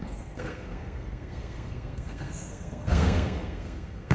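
A basketball shot hitting the hoop about three seconds in, a loud bang that rings on briefly, then one sharp ball bounce on the court floor near the end.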